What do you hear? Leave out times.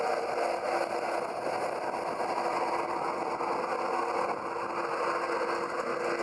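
Class 91 electric locomotive 91131 and its Mark 4 coaches rolling past along a platform: a steady hum from the locomotive's electrical equipment over continuous wheel-on-rail noise.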